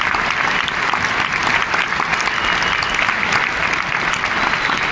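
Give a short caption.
Large audience applauding, dense clapping at a steady level.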